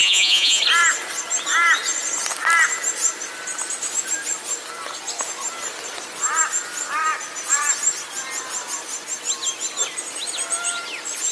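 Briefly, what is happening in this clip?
Several small birds calling in the trees.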